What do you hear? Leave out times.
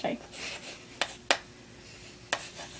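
A marker scratching on paper in short strokes as someone writes, with scattered light taps and clicks, over a faint steady hum.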